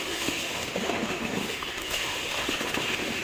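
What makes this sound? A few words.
water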